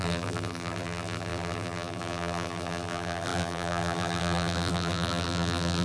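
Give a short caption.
John Deere 5050D tractor's three-cylinder diesel engine running as it pulls a trailer slowly forward.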